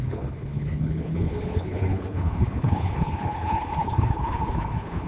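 Street traffic noise with a vehicle passing, its motor whine rising slightly in pitch through the middle and fading near the end.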